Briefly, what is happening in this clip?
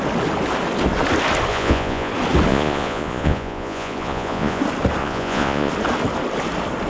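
River water rushing over rocks through a riffle, heard from a kayak's bow, with wind on the microphone and occasional splashes.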